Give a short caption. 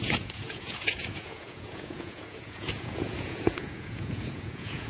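Small wood fire crackling in a Stealthfyre flat-pack twig stove, with butter sizzling in the steel frying pan on top.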